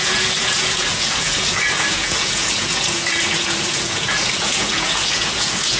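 Hot oil in a small tempering pan sizzling and crackling steadily around curry leaves, mustard seeds and cumin seeds, with scattered faint ticks.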